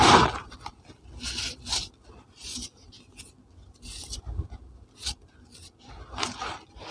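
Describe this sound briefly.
Fingers digging into and crumbling dry, dyed powder in a tub: soft scraping and crunching.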